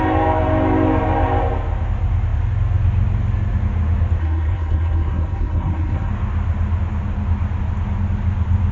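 A horn sounding a long steady chord that cuts off about one and a half seconds in, over a steady low rumble.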